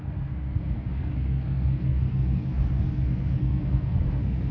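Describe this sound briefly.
Great Lakes self-unloading freighter Algoma Sault passing close by, its engines giving a steady low drone with a hum.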